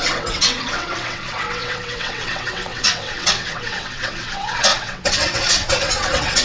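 Wire whisk stirring milk in a stainless steel Instant Pot insert: a steady swishing of liquid with repeated light clinks of the wires against the pot's side. The milk is being stirred as it heats so that no film forms on top.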